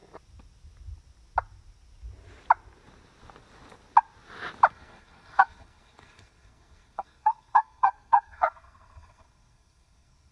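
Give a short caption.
Hen-turkey yelps blown on a wingbone call, close by and loud. A few single yelps come first.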